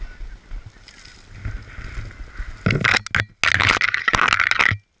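Ice-glazed tree branches scraping and crackling against a snowboarder and his head-mounted camera: a loud burst of quick clattering clicks about three seconds in, over the low rumble of a snowboard sliding on snow. The sound cuts off suddenly near the end.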